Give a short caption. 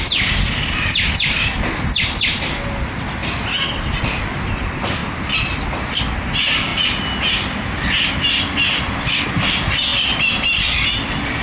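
A flock of small green parrots calling.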